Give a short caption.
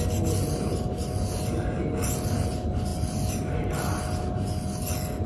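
Steel knife blade stroked back and forth on a coarse Venev resin-bonded diamond sharpening stone (F240/F400), a steady gritty scraping broken by short pauses between passes.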